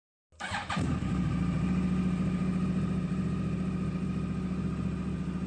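Yamaha R1's inline-four engine briefly cranking on the starter and catching about half a second in, then idling steadily. The bike now starts because its faulty starter solenoid has been replaced.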